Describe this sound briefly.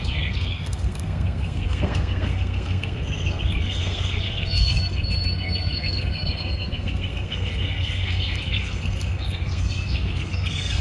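Backyard songbirds singing and chirping in repeated rapid trills, with a couple of high, thin whistled notes, over a steady low rumble.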